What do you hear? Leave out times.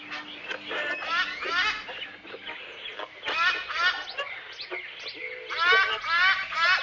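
Recorded jungle ambience of birds calling.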